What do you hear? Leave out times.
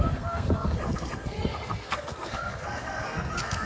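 A large flock of free-range chickens and roosters clucking and calling, many voices overlapping.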